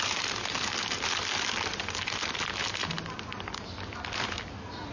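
Plastic instant-noodle packets crinkling as they are handled, loudest over the first three seconds and sparser after.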